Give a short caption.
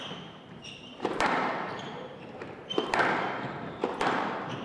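Squash rally on a glass court.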